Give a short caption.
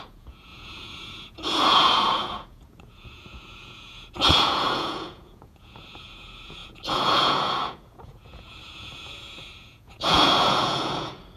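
A person blowing up a balloon by mouth.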